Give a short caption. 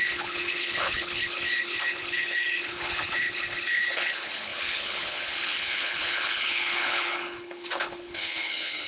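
Electric power tools working wood: a steady motor hum with scraping, cutting noise.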